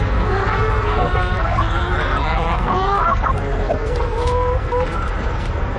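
A flock of chickens clucking as they forage, with many short calls overlapping over a low steady rumble.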